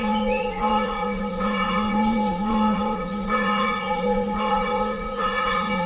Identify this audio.
Soundscapes > Urban
250427-11h55 Gergueil Bells
Subject : The bells ringing in Gergueil. recorded from a few streets away. Date YMD : 2025 04 27 11h55 Location : Gergueil France. Hardware : Zoom H5 stock XY capsule. Weather : Processing : Trimmed and Normalized in Audacity.
Gergueil, Outdoor, Spring, Zoom